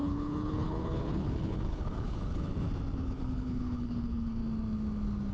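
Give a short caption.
Sport motorcycle engine pulling hard through a gear.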